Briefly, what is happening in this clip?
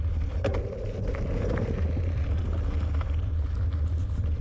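Mountain bike rolling fast over rocky singletrack, heard from a camera mounted low on the fork: a steady low rumble of tyres and wind on the microphone, with scattered clicks and knocks from stones and the bike rattling.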